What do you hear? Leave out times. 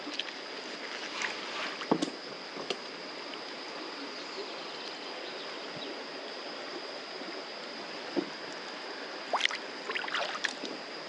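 River water running steadily over shallow riffles around a wading angler.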